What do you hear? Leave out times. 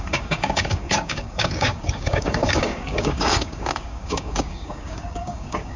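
Irregular metallic clicks and clinks from a Proton Wira's manual gear-shift linkage being handled and worked by hand while its worn-out bushes are being replaced, over a low steady rumble.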